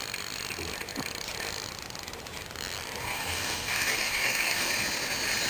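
Spinning reel clicking like a ratchet, with a carp hooked on 2 lb test monofilament. There is a fast run of clicks midway, and the sound becomes a steadier high buzz from about two-thirds of the way in.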